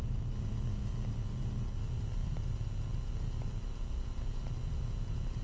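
Steady low rumble inside the cockpit of a Cessna Citation CJ4 rolling on the ground just after landing, its engines at idle.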